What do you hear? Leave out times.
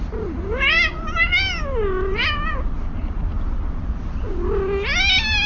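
Domestic cat giving long, wavering meows.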